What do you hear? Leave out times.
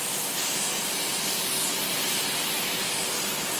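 Ring of gas burners around a glass-blowing mold, the flames rushing in a loud, steady hiss, with a faint steady hum underneath.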